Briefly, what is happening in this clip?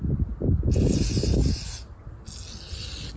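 Aerosol spray can hissing in about five bursts.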